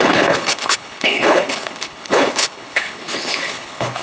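Soft handling noises: a few light clicks and short brushing rustles, spaced about a second apart.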